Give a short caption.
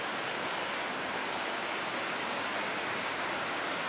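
Jion Falls pouring into its plunge pool: a steady, full rushing of falling water.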